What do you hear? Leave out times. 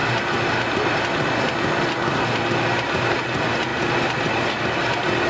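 Kirk Rudy KR219RSDF plow-fold system running: a dense, fast, even clatter of machine mechanics over a steady hum.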